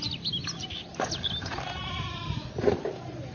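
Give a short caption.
Small plastic toy vehicles knocking and clattering as they are gathered into a plastic basket.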